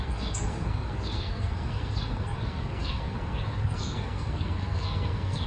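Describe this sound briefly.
Birds chirping and calling: many short chirps scattered throughout, over a steady low rumble.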